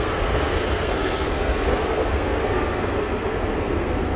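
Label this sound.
jet airliner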